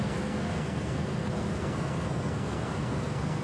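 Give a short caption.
Steady low rumble of riding in motorcycle traffic: engine and road noise with no revving.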